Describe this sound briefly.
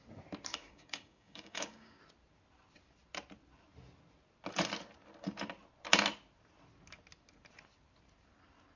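Plastic Lego bricks clicking and clattering as they are picked up from a pile, handled and pressed together.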